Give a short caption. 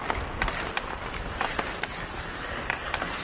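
Ice skate blades scraping and carving on rink ice under a skating player, with short low rumbles of wind on the microphone and scattered sharp clacks of hockey sticks and puck.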